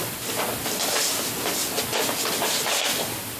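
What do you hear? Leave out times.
Paper airplane being folded and creased by hand: soft, irregular paper rustles and crinkles.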